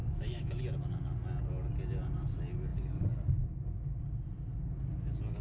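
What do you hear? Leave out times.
Cabin noise of a moving car: a steady low rumble from the road and drivetrain, with voices in the car now and then.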